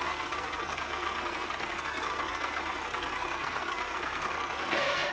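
Tractor engine running at a steady idle with a fast low knock, swelling briefly near the end and then cutting off.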